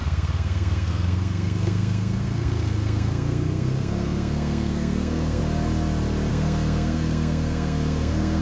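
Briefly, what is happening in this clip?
Side-by-side UTV engine heard from inside the open cab while driving a dirt trail.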